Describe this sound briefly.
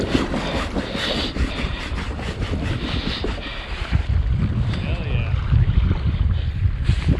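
Sea water sloshing and splashing around a camera held at the surface beside a kayak, with wind buffeting the microphone and many short splashes and knocks throughout.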